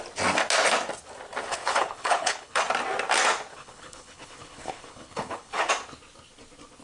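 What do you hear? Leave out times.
A Samoyed nosing and pawing at a plastic Trixie Move2Win strategy puzzle board.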